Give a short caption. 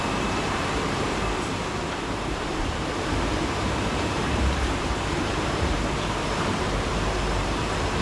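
Steady, even rushing background noise of a busy wholesale seafood market hall, with no single sound standing out.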